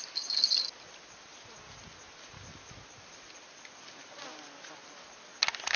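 Steady, high-pitched drone of insects. A short run of clicks comes about five and a half seconds in.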